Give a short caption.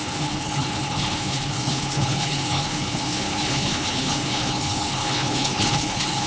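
Steady cab noise of an EMD GF6C electric locomotive rolling slowly: a low rumble with a constant hum.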